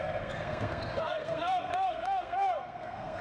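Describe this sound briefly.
Basketball game sounds in a gymnasium: a ball bouncing on the hardwood court amid players' and spectators' voices.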